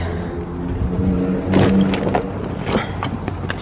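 A fabric tote bag being picked up and pushed into a small car trunk: a few short knocks and rustles, over a steady low hum.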